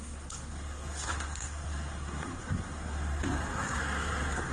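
Scattered light clicks and knocks as a child's carrying case is handled and its lid opened, the loudest knock about three seconds in, over a steady low hum.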